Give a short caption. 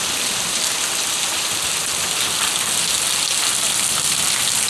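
Heavy rain pouring steadily onto a paved square, a constant hiss.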